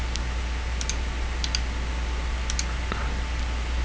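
Computer mouse button clicking: a few short clicks, mostly in quick pairs about a second apart, over a steady low hum.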